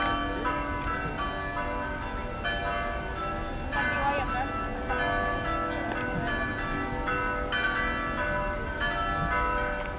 Brussels, Place du Petit Sablon.
The bells, Spanish tourists.
City of Brussels, Belgium, May 2011